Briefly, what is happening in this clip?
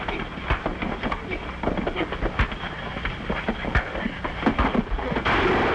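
A fistfight in an old film soundtrack: a steady run of punches, thuds and scuffling.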